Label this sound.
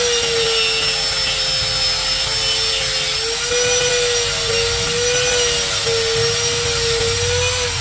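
angle grinder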